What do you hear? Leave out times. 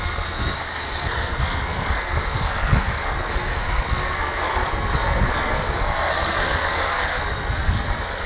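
Wind buffeting the microphone in a gusty rumble, with the faint high whine of a radio-controlled model airplane flying overhead.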